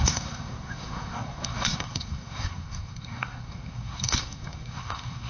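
An adjustable wrench striking a geode set on a brick: three sharp knocks spread over about four seconds, the middle one the loudest.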